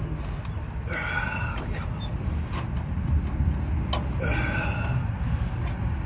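A heavy-duty staple gun, held against a wooden post to fasten chicken wire, snaps once sharply about three and a half seconds in. Under it runs a steady low engine-like rumble, and two short pitched calls sound about three seconds apart.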